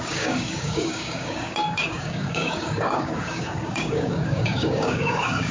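Metal ladle stirring potato chunks through frying masala in a metal pot: a steady scraping sizzle broken by several sharp clinks of the ladle against the pot.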